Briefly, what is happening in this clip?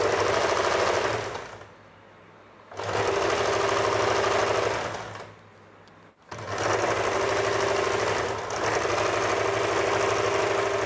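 Electric domestic sewing machine stitching fabric in three runs.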